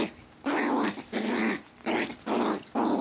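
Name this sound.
dog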